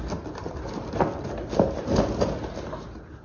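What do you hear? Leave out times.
Steel tire chains on a lawn tractor's rear tire clinking as they are handled: a few scattered light clicks.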